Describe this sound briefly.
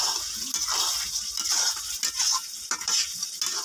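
Chicken and masala sizzling in a metal karahi while a metal spatula stirs and scrapes the pan.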